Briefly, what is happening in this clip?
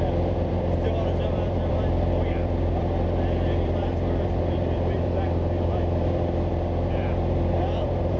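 Steady drone of a small propeller plane's engine heard from inside its cabin in flight, at a constant pitch and level, with voices faint beneath it.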